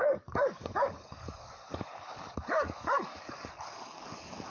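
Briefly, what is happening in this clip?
A German shepherd barking excitedly in quick runs.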